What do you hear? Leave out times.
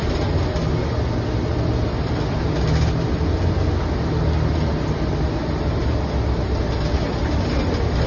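Interior of a New Flyer Xcelsior XDE40 diesel-electric hybrid transit bus under way: a steady drivetrain hum and road noise, with a low drone that swells and fades as the bus changes speed, and occasional light rattles.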